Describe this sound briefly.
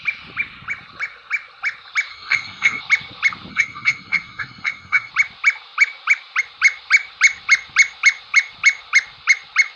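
Australian pied oystercatchers piping.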